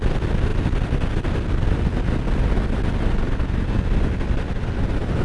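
Indian Chief Bobber's Thunderstroke 116 V-twin running steadily at cruising speed, mixed with wind rushing over the microphone.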